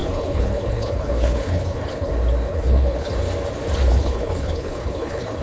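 Cotton shirt fabric rustling as it is handled and turned over, with scattered faint ticks and dull low thumps underneath.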